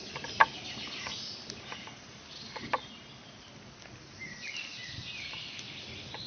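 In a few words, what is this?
birds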